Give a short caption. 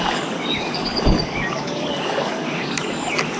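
Water splashing and sloshing irregularly, with scattered clicks and knocks and a few faint, short, high bird chirps.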